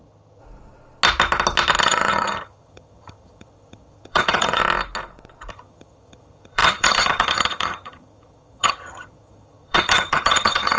Sound effects > Objects / House appliances
FOLYProp-Blue Snowball Microphone, CU Snail Shell, Clatter Nicholas Judy TDC
A snail shell clattering.
Blue-brand, Blue-Snowball, clatter, foley, shell, snail